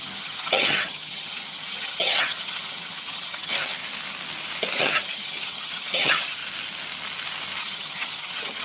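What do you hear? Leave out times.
Rice vermicelli stir-frying in oil in a metal wok: a steady sizzle.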